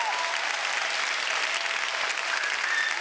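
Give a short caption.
Theatre audience applauding steadily and loudly, with a few drawn-out cheering calls over the clapping.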